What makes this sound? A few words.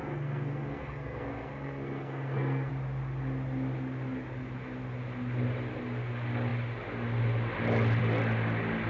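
aircraft engine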